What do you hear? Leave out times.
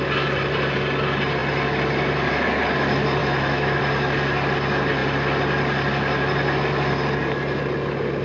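Heavy engines or deck machinery of a salvage vessel running steadily: a constant low hum with several steady tones over a rumble.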